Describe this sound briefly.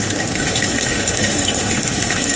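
Aquarium water bubbling and trickling steadily, with air bubbles streaming up from an air line.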